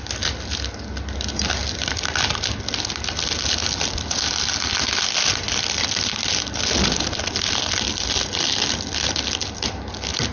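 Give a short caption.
Scissors cutting through a baked puff pastry roll: the flaky crust crackles and crunches in many small snaps.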